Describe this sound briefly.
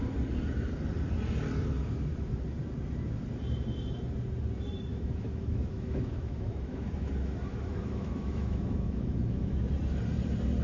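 A car driving on a city road: steady engine and road rumble, the engine note drifting slowly up and down with speed.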